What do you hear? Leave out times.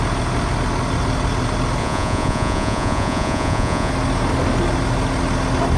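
Heavy diesel engine of earthmoving machinery running.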